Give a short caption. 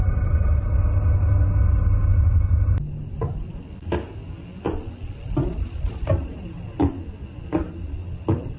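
A run of space-sound sonifications.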